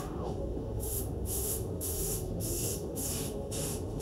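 Safety razor with a Feather blade scraping through stubble in short strokes, about two a second, on a second pass over thin lather. The whiskers are plainly audible as the blade cuts, which the shaver takes as a sign the blade is getting dull and needs replacing.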